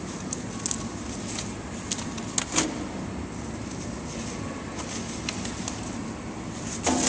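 Stiff flattened cardboard sheets being handled and fed into a waste baler's chamber, with a short scrape or rustle about two and a half seconds in and another near the end, over a steady low rumble.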